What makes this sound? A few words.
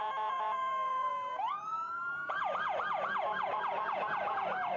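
siren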